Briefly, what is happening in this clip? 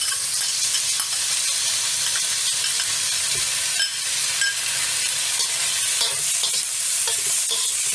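Tofu, dried shrimp and shallots sizzling in hot oil in a wok, stirred with a metal slotted spatula that clicks and scrapes against the pan again and again.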